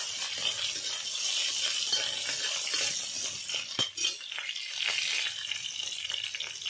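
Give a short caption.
Bay leaves, chives and ginger sizzling in hot oil in a black wok, with a spatula stirring and scraping them now and then.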